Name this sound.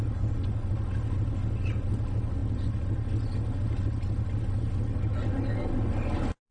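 boat engine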